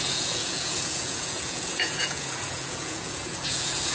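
Appam batter sizzling steadily in a hot appam pan as it is ladled into the cavities, with one light click a little over one and a half seconds in.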